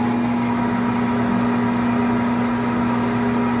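Bulgarian metal lathe running under power during a single-point threading pass, its motor and gear train giving a steady, even hum.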